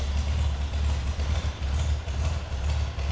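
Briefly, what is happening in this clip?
Triumph Spitfire 4 Mk1's 1147 cc four-cylinder engine idling steadily.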